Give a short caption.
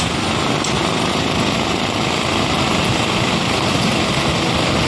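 Steady engine noise, a truck idling.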